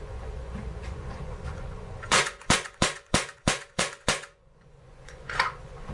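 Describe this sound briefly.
Taurus PT24/7 airsoft pistol's action snapping.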